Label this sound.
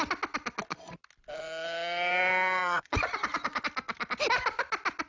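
moo can toy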